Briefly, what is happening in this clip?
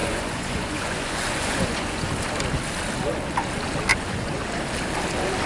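Steady wind noise rushing on the camcorder microphone beside open water.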